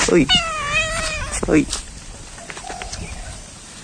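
A kitten meowing once, about half a second in: one call of about a second with a wavering pitch.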